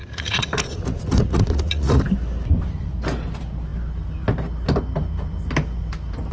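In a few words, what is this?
drill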